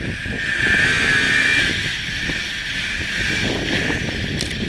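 Turbocharged Yamaha Sidewinder B-TX snowmobile engine running hard under load as the sled climbs a hill in deep powder, with wind noise on the microphone.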